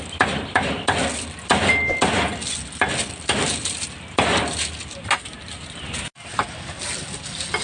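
Meat cleaver chopping roasted meat: a string of sharp chops at an uneven pace, about one or two a second.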